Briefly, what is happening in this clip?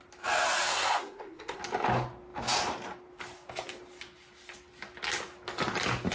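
Keycap packaging being handled on a table: a cardboard box and clear plastic keycap trays sliding, tapping and clicking.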